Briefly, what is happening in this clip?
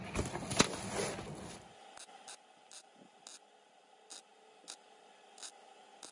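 A Miller MIG welder running a weld on a van's rocker panel.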